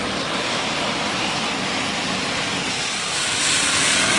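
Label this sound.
turbine engine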